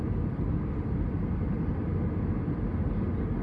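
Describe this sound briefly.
Steady cabin noise inside an Airbus A320 during descent: the drone of its jet engines and the rush of air over the fuselage, even and unbroken, heard from a window seat over the wing, with a faint steady whine above the low roar.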